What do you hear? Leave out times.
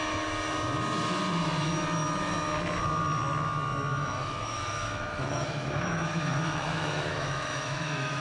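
Large-scale radio-controlled model helicopter of an AgustaWestland EH101 flying, its rotors and drive making a steady, loud whine.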